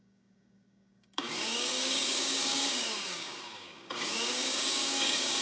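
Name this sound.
blender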